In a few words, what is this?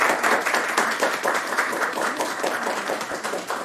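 applause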